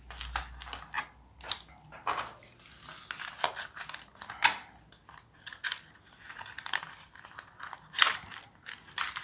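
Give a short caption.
Irregular light clicks and knocks of hard plastic as a small toy RC car's body shell and chassis are handled, pressed together and turned over in the hands.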